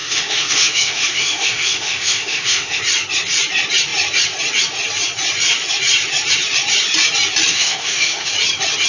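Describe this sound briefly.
Wire balloon whisk beating and scraping against a metal frying pan in quick, continuous strokes, whisking milk powder into milk and ghee to break up lumps.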